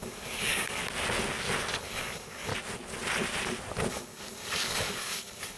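Handling noise picked up by a tablet's built-in microphone: two sharp clicks about half a second in, then scattered rustling and soft knocks.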